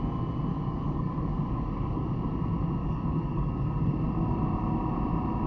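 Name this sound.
vehicle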